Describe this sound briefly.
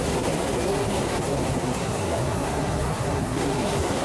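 Ocean surf breaking on a sandy beach: a continuous wash of waves and foam running up the sand.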